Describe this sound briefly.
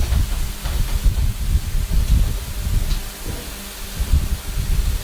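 Loud, unsteady low rumbling of wind buffeting a phone microphone outdoors, with a few faint clicks.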